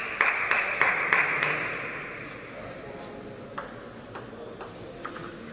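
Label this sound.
table tennis ball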